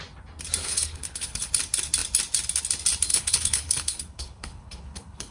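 Cake flour being sifted through a round metal drum sieve into a stainless-steel bowl: a fast rattling clatter as the sieve is shaken, starting about half a second in and thinning to scattered taps near the end.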